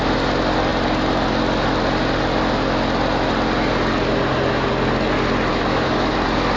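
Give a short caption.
Motorboat engine running steadily at cruising speed: a constant drone that holds one pitch, over a steady rush of wind and water noise.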